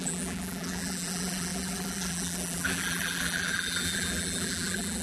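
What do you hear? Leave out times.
Dental suction hissing with a high squeal over a steady low hum.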